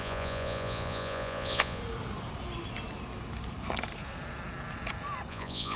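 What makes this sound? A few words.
bird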